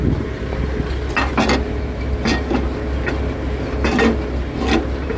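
Several sharp metal clanks and knocks from a sheet-steel grain auger hopper being shifted and handled, over a steady low machine drone.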